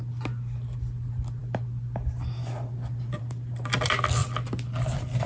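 Small clicks, taps and scraping from a cardboard package being handled and opened by hand, with a brief crinkling scrape and one sharp click about four seconds in, over a steady low hum.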